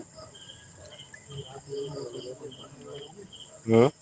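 Crickets chirping steadily, about three short high chirps a second, under faint low voices; a brief loud voice sound about three and a half seconds in.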